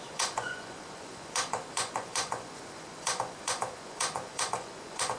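Plastic keypad buttons on a handheld JDS2023 oscilloscope being pressed repeatedly: a series of sharp clicks, mostly in quick pairs, in irregular groups of two or three presses.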